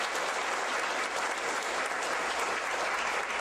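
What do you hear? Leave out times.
Seated audience applauding, a steady dense clapping that keeps up throughout.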